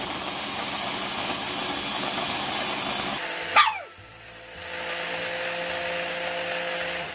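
Ninja food chopper motor running steadily, grinding whole oats into flour. It stops for about a second, during which an Alaskan malamute gives a short falling howl. The chopper then runs again and stops just before the end.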